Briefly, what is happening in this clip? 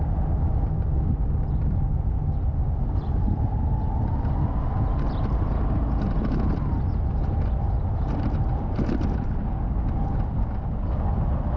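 A vehicle engine under way on a rough dirt track. It gives a steady drone whose pitch drifts up and down with speed, over a low rumble, with scattered knocks and clicks from the bumpy ground.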